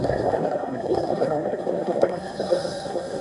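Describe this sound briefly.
Scuba diver's regulator breathing underwater.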